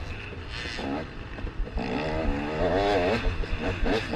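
KTM 250 XC-W two-stroke dirt bike engine under the rider's throttle, lighter for the first couple of seconds, then revving up and down repeatedly over rough trail, with occasional knocks.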